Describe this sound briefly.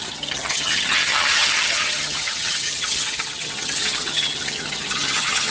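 Hot oil sizzling in a metal wok as batter-coated mung bean balls (payaththam paniyaram) deep-fry.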